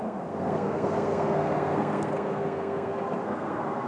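A passing engine's steady drone with a hum in it, dropping in pitch about half a second in as it goes by.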